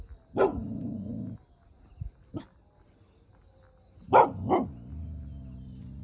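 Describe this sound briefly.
Village dogs barking sharply.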